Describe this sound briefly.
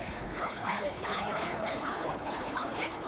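Indistinct chatter of many people talking at once, with no single voice standing out.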